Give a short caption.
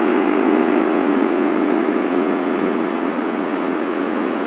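Yamaha Mio Soul scooter's single-cylinder engine running at a steady cruise, its note holding an even pitch, with wind and road noise on the helmet-mounted microphone.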